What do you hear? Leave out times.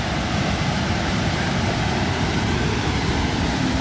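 Steady rushing of Cameron Falls, a large waterfall pouring down a rock cliff, an even roar of water with no breaks.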